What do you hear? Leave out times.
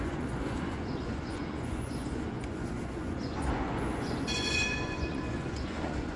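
Street traffic noise on a wide city avenue: a vehicle going by just as it starts, fading away.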